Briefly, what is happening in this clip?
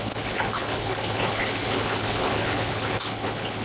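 A person chewing a mouthful of raw lettuce.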